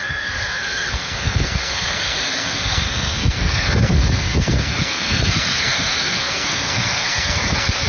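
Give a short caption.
D51 steam locomotive starting off, its cylinder drain cocks blasting steam in a loud, steady hiss.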